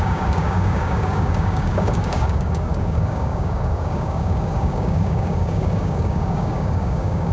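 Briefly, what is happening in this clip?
Steady road and engine rumble heard inside a car cruising on a highway.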